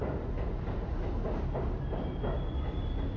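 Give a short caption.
New York City Subway 6 local train pulling into the station: a loud rumble with a rapid clatter of wheels over the rail joints.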